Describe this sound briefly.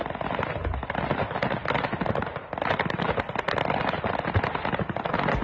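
Sustained heavy gunfire: rapid, overlapping shots and machine-gun bursts that go on without a break, with a few deeper, louder thuds among them.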